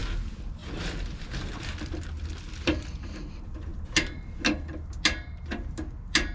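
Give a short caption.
Portable propane radiant heater being handled and its control knob worked: a string of irregular sharp clicks and knocks with some rubbing, over a low steady rumble.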